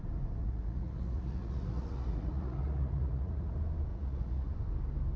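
Car on a highway heard from inside the cabin: steady low engine and road rumble.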